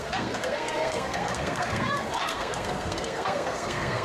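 Indistinct chatter of spectators in the stands, a babble of overlapping voices with scattered clicks and knocks.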